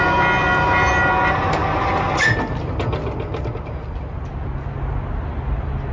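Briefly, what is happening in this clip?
Railway level-crossing warning bell ringing continuously, as a commuter train approaches the crossing.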